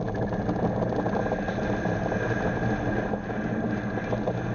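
Small bench lathe running steadily under its electric motor while the cutting tool turns down a spinning acrylic blank.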